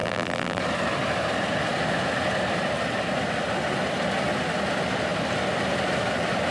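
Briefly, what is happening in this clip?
Vintage farm tractors running steadily under load while working mounted corn pickers through standing corn.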